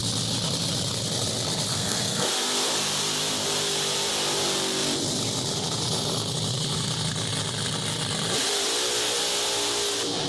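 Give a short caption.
Top Fuel dragster's supercharged nitromethane V8 running close by, a loud, harsh, steady din that overwhelms the microphone.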